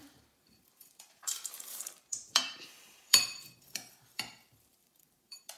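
A metal spoon clinking against a stainless steel mixing bowl a few times, each knock with a short metallic ring, the loudest a little after three seconds in; before that a short rustle as seeds are tipped into the bowl.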